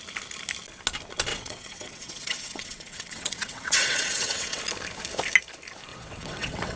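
Eggs frying in oil in a cast-iron skillet, with a steady crackle and spatter. About halfway through, a second egg goes into the pan and the sizzle swells loudly for a second or so, followed by a sharp knock.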